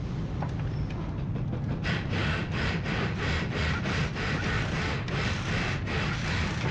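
A hand wrench worked back and forth on a bolt at the upper control arm of a GMC Yukon's front suspension: a rhythmic noise of about three strokes a second, starting about one and a half seconds in, over a steady low hum.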